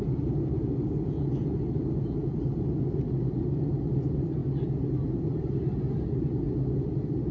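Steady, loud rumble of engine and airflow noise inside an airliner cabin during the descent, with a constant low hum under it.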